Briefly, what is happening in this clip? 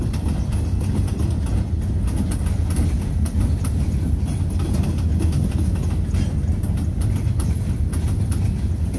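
Freight train of open-top gondola cars rolling past: a steady low rumble of steel wheels on the rails with scattered clicks as the wheels cross the rail joints.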